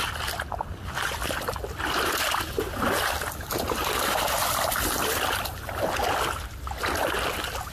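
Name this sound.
water splashing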